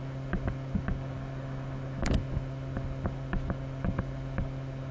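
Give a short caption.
Steady electrical hum from the recording setup, with scattered light clicks of a computer mouse as points are plotted on screen.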